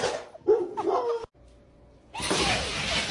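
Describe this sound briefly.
Dog barking and yelping in short bursts.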